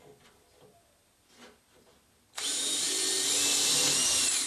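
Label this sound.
drill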